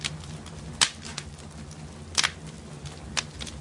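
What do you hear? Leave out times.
Log fire crackling, with several sharp pops of burning wood over a low steady rumble.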